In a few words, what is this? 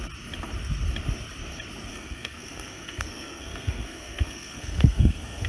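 stove pump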